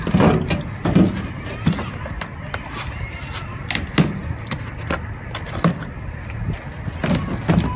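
Cardboard box being handled and slit open with a box cutter: a string of irregular knocks and scrapes on the cardboard, the loudest just before the end.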